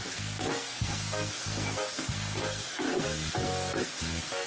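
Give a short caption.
Chopped bell peppers and onion sizzling steadily in butter in a nonstick frying pan, with a wooden spatula scraping and tapping against the pan as they are stirred.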